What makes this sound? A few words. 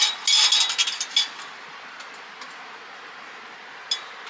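clinking objects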